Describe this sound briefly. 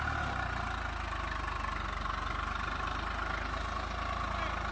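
Swaraj 744 FE tractor's three-cylinder diesel engine running steadily, loud and low with an even pulse.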